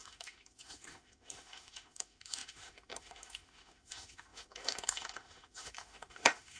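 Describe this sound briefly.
Hands squishing and pressing slime, giving irregular sharp pops and crackles with short stretches of soft crinkling.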